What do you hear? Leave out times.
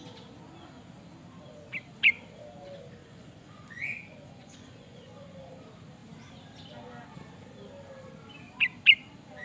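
Sooty-headed bulbul (kutilang) giving short, sharp chirps and call notes at irregular intervals.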